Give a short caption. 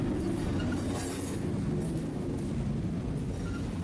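Covered hopper cars of a freight train rolling past close by: a steady, loud rumble and clatter of steel wheels on the rails.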